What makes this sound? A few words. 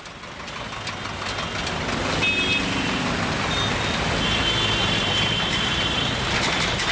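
road traffic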